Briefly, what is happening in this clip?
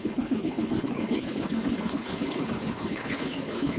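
Coffee maker gurgling as it brews.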